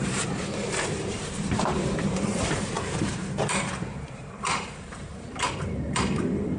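A handful of sharp ticks, roughly one a second, in the second half, over faint background noise.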